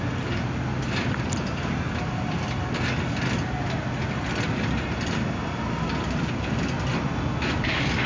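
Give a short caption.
A steady low vehicle-like hum with scattered light clicks and rattles from the PCC streetcar's rollsign mechanism as the destination blind scrolls.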